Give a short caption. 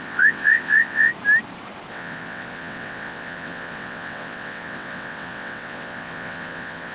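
Creek water rushing steadily over small rocky cascades.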